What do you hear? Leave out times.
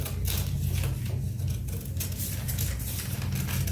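Scissors cutting through folded newspaper in a run of irregular snips, with the paper rustling, over a steady low hum.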